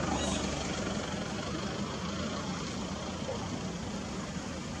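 Steady low mechanical hum over a constant background noise, like an idling engine or distant traffic, with a few faint short high chirps.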